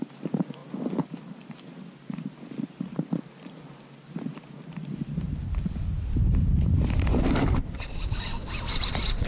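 Scattered light clicks and knocks from fishing tackle, then a building rumble of handling noise on a chest-worn camera, loudest about three-quarters through, as the angler swings the rod to set the hook on a bass.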